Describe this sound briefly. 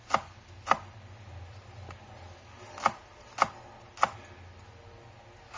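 Chef's knife chopping garlic cloves on a plastic cutting board.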